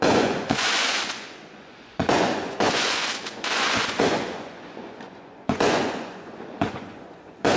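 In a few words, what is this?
fireworks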